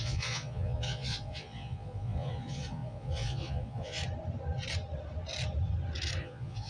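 Fabric scissors cutting through folded cotton fabric: a run of faint, unevenly spaced snips as the neckline is cut out.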